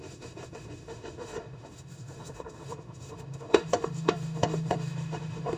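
Happycall frying pan shifted and turned by hand on a hard floor, its rim rubbing and scraping on the surface. A cluster of sharp clicks and knocks comes about three and a half to four and a half seconds in.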